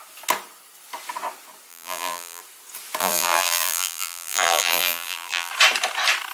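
Small clicks and rubbing of a plastic pulley being worked onto the shaft of a small DC toy motor. There is one click about half a second in, then denser clicking and scraping from about three seconds on.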